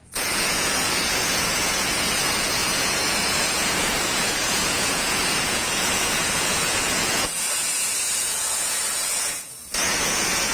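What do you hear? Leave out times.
CNC plasma cutter torch cutting sheet steel: a loud, steady hiss of the plasma arc and air jet.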